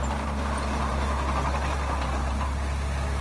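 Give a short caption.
Komatsu D20P bulldozer's diesel engine working steadily, its pitch dipping and recovering several times as the load changes, with a rough clattering noise over it.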